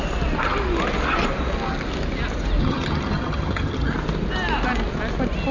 cologne, dom plate, skater - cologne, domplatte, skater 02
nachmittags, passanten, skater, ein nervöser hund
soundmap nrw: social ambiences/ listen to the people - in & outdoor nearfield recordings
1 January 2009, 15:56